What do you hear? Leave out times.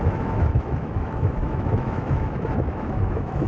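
Wind buffeting the microphone of an action camera mounted on a windsurf rig under way, with a steady rush of water and spray from the board cutting through chop. A faint steady whistle runs under the wind noise.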